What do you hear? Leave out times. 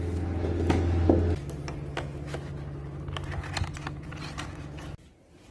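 Plastic wrapping crinkling and tearing as it is pulled off a stretched art canvas.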